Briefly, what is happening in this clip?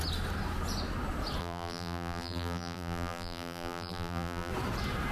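City street ambience: a steady low traffic rumble.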